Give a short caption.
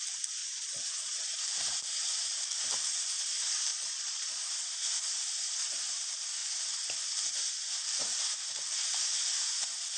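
Sausage slices, diced carrot and chopped chillies and aromatics sizzling steadily in a non-stick wok. A wooden spatula stirs them, with scattered light scrapes and knocks against the pan.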